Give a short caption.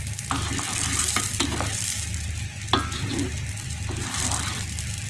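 Melted margarine sizzling in a wok.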